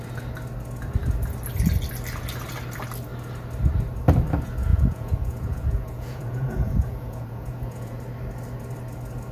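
Red wine poured from the bottle into a wine glass, with a cluster of sharp knocks about three and a half to four and a half seconds in and one more a little later.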